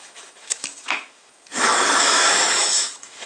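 A breath blown hard into a balloon to inflate it: one loud rush of air lasting about a second and a half, after two small clicks of handling.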